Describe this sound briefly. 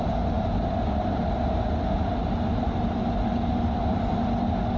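Doha Metro train running at speed through an underground tunnel, heard from inside the front car: a steady low rumble with a constant hum over it.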